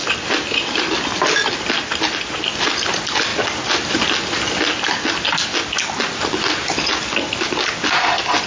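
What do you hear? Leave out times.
Two people eating with chopsticks: chewing, sipping soup from small cups, and chopsticks clicking against ceramic plates and bowls, in a dense run of short clicks and crackles with a few brief slurps.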